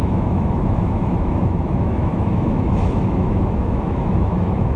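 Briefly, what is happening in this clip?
Cabin noise of a 2020 Fiat Toro Volcano 2.0 diesel pickup cruising at highway speed, around 100 km/h: a steady rumble of tyres, road and engine.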